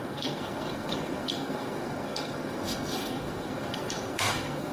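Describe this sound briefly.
Scattered small clicks and clinks of metal and plastic parts as a guided-rod knife sharpener is put together by hand.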